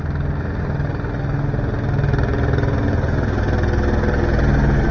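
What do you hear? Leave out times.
Steady engine hum from running vehicles.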